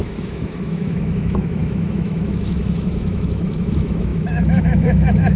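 A motorboat's engine idling steadily, growing louder near the end, with a quick run of short repeated high notes over it at the end.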